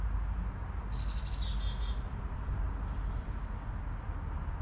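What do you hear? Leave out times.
Wind blowing through trees, a steady rush with a low rumble underneath.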